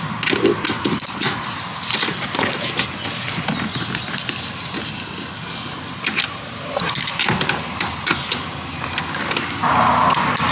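Ratchet wrench clicking in short runs, with metallic clinks of the socket and tool, as the oil drain plug of a small generator engine is loosened for an oil change.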